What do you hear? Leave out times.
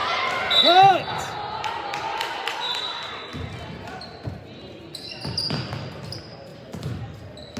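A basketball bouncing on a hardwood gym floor, with players' and spectators' voices echoing in the large gym.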